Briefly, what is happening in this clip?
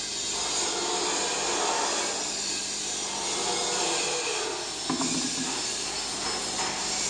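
Vibratory feeder tray set to 30% on its controller, running with a steady rattling buzz as grain shakes along the tray and pours off into a sack.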